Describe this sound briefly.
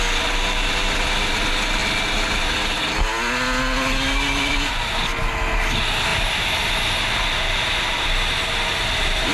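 Yamaha YZ two-stroke dirt bike engine running under way.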